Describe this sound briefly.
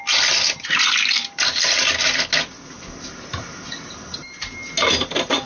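Whole scallops in their shells being piled into a stainless-steel steamer basket.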